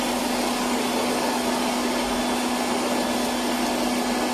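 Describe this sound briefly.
Silvercrest robot vacuum cleaner running, its suction motor giving a steady, even hum with one constant low tone.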